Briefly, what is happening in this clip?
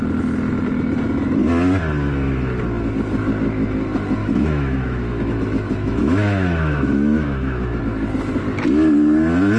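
Yamaha YZ250X two-stroke dirt bike ridden at full throttle, its engine revving up and dropping back again and again as the rider accelerates and shifts.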